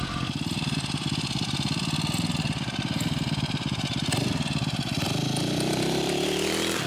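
Single-cylinder Tillotson 225 racing engine on a home-built hybrid dirt bike running under throttle, its pitch climbing steadily as the bike accelerates. Near the end the pitch drops sharply as the bike passes close by.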